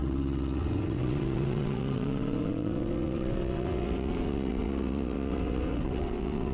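2021 Aprilia Tuono Factory motorcycle engine pulling away from a standstill, its pitch rising steadily for several seconds as the bike accelerates, then levelling off. There is a brief break in the note about six seconds in.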